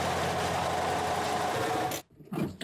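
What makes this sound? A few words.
vehicle engine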